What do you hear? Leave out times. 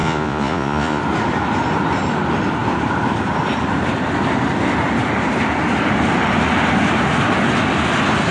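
Freight train cars rolling steadily past at close range: steel wheels running and clattering on the rails in a continuous rumble.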